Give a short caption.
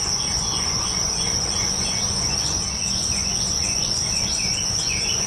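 Crickets and other insects chirping steadily in a dense night chorus, a constant high trill with rapid chirps beneath it, over a low steady rumble.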